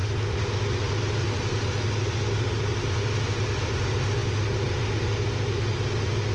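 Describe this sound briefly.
Air Tractor 402B's turboprop engine and propeller running steadily in flight, heard from inside the open cockpit: a loud, even drone with a strong low tone under a wide rushing hiss.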